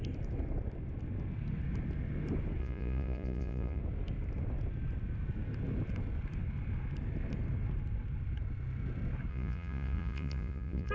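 Motorcycle riding: the engine running under the steady rush of wind on the microphone. Near the end, a horn gives a brief toot in a few quick pulses.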